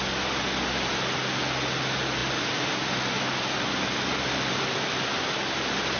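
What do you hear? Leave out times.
Water in a city plaza fountain splashing and rushing in a steady, dense hiss, with a low hum underneath.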